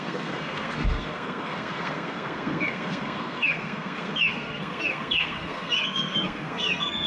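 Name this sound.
gull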